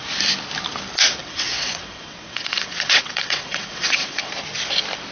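A CR123 lithium battery being fitted by gloved fingers into a small plastic battery compartment: faint fabric rustling and small scattered clicks, with one sharp click about a second in.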